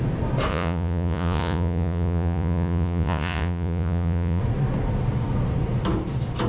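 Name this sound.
grill scraper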